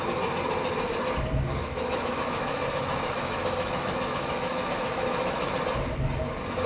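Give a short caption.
Tormach CNC mill's spindle running as a drill bores into a block of wood.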